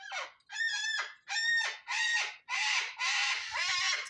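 A parrot calling loudly: a run of about six harsh squawks, each falling in pitch, the last two longer and rougher. The bird is worked up.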